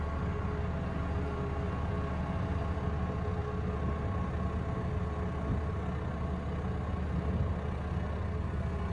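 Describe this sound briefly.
Sakai single-drum road roller's diesel engine running steadily as the roller drives slowly over a crushed-stone base.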